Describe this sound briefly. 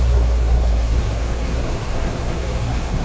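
Jeep Cherokee XJ driving slowly uphill on a dirt track: a steady low engine-and-drivetrain rumble with a constant drone, no revving changes.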